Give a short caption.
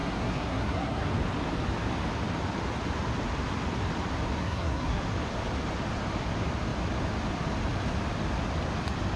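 Steady rushing of a large waterfall, an even unbroken roar of falling water.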